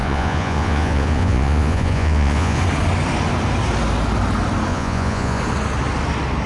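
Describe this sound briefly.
Road traffic on a city street: vehicles passing close by with a steady low rumble and tyre noise.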